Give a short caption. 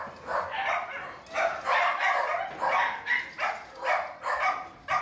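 Dogs in a shelter kennel barking over and over.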